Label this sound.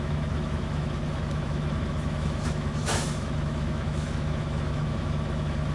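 bus engine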